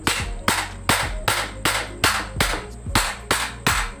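Cooler fan motor's metal housing and end cover being knocked repeatedly to loosen and separate them: about eleven sharp strikes, a little over two a second, the last the loudest.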